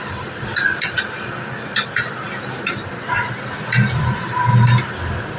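Steel spoon clinking lightly against a bowl while stirring milk with watermelon pieces and soaked sabja seeds: a few scattered light clicks, with soft low thuds near the end.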